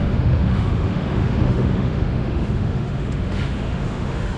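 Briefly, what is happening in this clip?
Steady low rumble of outdoor city noise by a river, with faint voices of passers-by.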